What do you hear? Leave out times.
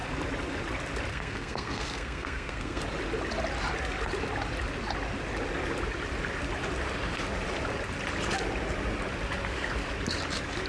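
Steady flowing water of a stream, with a few sharp clicks and taps now and then from hands handling food in a steel wok.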